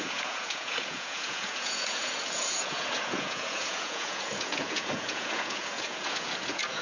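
Wind buffeting the microphone on an open boat, with water washing along the hull and a few small, sharp clicks and knocks.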